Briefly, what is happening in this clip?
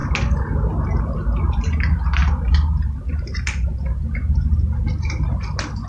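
Several cats crunching dry kibble: a scatter of short, irregular crisp clicks. A low steady rumble runs underneath.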